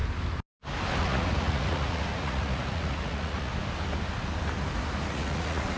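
Wind rumbling on the microphone over the steady wash of waves breaking on a rocky shore, with a moment of dead silence just under a second in.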